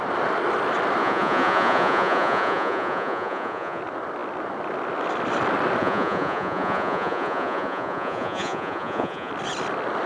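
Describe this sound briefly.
Multiplex EasyStar RC plane's electric motor and pusher propeller running at a steady pitch, heard from the camera on board.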